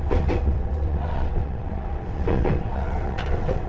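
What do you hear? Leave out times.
KiHa 20 diesel railcar running along the line, heard from inside the car: a steady low drone from the engine and running gear.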